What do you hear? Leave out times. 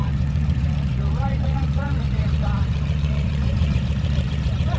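Hot rod engines running at low speed as the cars drive slowly past, with people talking in the background.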